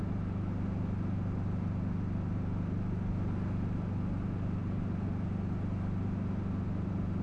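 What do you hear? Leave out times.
Golf cart engine driving along a road.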